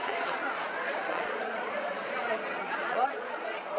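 Crowd chatter: many people talking at once in a steady babble, with no one voice standing out.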